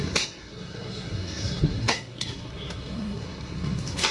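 Metal serving utensils clinking and knocking against pots as biryani is dished out and packed, three or four sharp knocks a second or two apart, over a steady low hum of street noise.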